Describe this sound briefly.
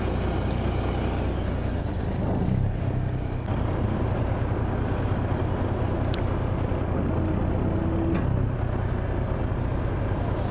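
Fishing boat's engine running with a steady low hum, with a few sharp clicks scattered through.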